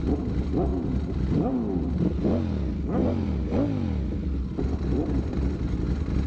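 Polaris Slingshot's engine revved in a rapid series of short throttle blips, each rising and falling in pitch, over a motorcycle engine running underneath.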